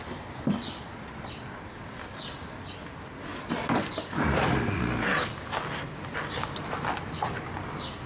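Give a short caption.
Potting soil being stirred and scooped in a plastic basin: gloved hands and a plastic scoop scraping and rustling through the soil against the tub.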